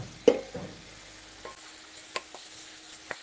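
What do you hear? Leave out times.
Sliced mushrooms sizzling gently in oil in a pot while a wooden spoon stirs them.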